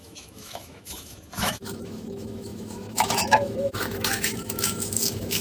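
Kitchen knife cutting tomato and green pepper on a plastic cutting board: a run of cuts, scrapes and taps, loudest in the second half, over a low steady hum.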